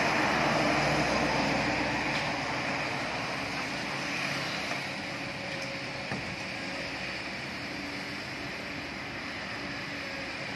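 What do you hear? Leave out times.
Heavy diesel machinery running: an excavator working beside a dump truck as it loads the truck, mixed with road traffic.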